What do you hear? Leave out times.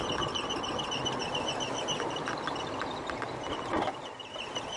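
Small motorbike running along a road, engine noise mixed with rushing air, heard from the back seat. A high, fast-pulsing buzz comes and goes several times over it.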